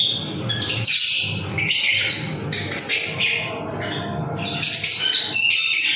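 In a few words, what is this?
bird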